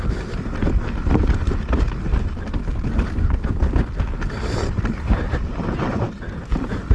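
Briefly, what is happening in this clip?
Mountain bike riding down a rough trail: tyres rolling over dirt and roots, with a steady run of knocks and rattles from the bike.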